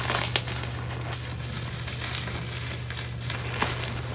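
Packaging being handled as a mailed package is opened by hand: irregular short crinkling and rustling scratches.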